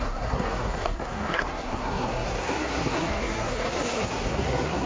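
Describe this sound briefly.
Waves washing onto the jetty with wind buffeting the microphone: a steady, even rush.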